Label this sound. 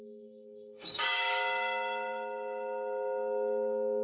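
church bell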